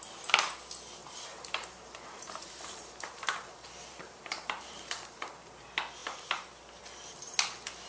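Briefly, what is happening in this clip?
Two Boxer dogs play-fighting over a plush toy: scattered sharp clicks and knocks throughout, with a few short, low growls.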